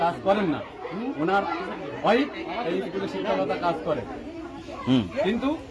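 Speech: a man speaking in short phrases, with other voices around him.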